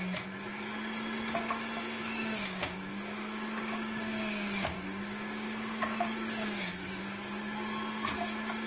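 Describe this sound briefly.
Electric centrifugal juicer grating apples.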